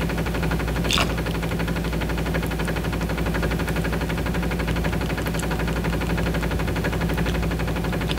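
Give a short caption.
Jura Z10 superautomatic espresso machine's pump running quietly and steadily during a cold-coffee extraction, a low hum that works less hard than on hot drinks.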